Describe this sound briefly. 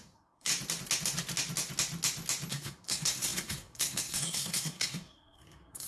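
Remington Standard No. 7 upstrike typewriter being typed on.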